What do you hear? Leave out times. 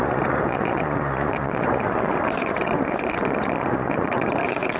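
Wind buffeting the microphone of a moving bicycle, over steady road noise.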